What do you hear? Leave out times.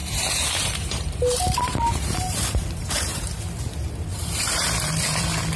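Dry leaves and brush crunching and rustling in irregular swells.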